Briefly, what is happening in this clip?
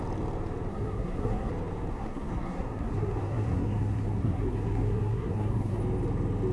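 V-twin touring motorcycle cruising at highway speed, heard from the rider's seat: a steady engine drone with wind rush.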